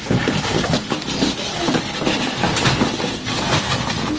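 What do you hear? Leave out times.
Sheep eating feed from a tray, with a steady run of irregular crunching and clicking bites and the odd shuffle of hooves.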